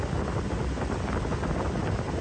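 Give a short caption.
Heavy wind buffeting the microphone over the steady drone of a motorboat's engine and water rushing past the hull.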